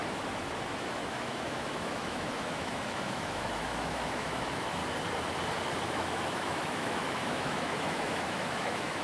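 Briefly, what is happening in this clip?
Rushing water of a mountain stream flowing over rapids, a steady even rush.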